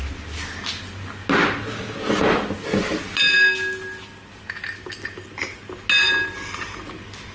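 A white ceramic jug knocking against a glass mixing bowl as blueberries are tipped in: several sharp clinks, two of them leaving a short ringing tone from the glass.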